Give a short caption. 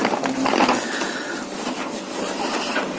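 Chalk drawing on a blackboard: irregular scratches and short taps as lines are sketched, with a few sharper knocks of the chalk against the board.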